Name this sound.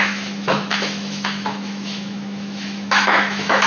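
table tennis ball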